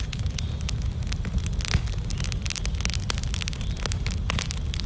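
Wood fire crackling in an outdoor fire pit: a steady low hiss of flame broken by many irregular sharp pops, the loudest about one and a half seconds in.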